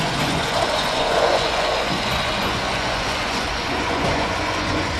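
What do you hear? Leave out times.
Battery-powered toy train set running on its plastic track: a steady mechanical running sound.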